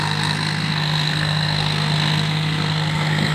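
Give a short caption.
Tractor's diesel engine running steadily under load as the tractor, on cage wheels, pulls a puddling harrow through a flooded paddy field.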